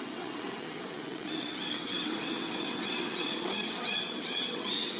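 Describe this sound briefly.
Outdoor ambience: a steady low motor hum.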